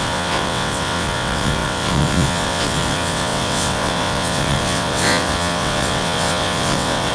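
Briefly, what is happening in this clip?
M88 armoured recovery vehicle's air-cooled V12 diesel engine running as the tracked vehicle drives onto a rail flatcar.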